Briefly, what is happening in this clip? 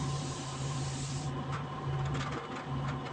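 Angle grinder cutting through the corrugated steel wall of a shipping container.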